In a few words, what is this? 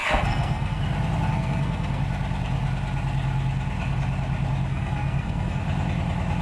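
motorcycle engine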